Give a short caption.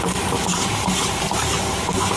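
Chopped onions frying in a nonstick pan, with a light sizzle, and a wooden spatula scraping and tapping against the pan in scattered small clicks.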